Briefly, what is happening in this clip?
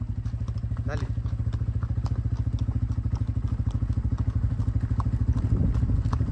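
Motorcycle engine running steadily at low speed, creeping along behind walking cattle.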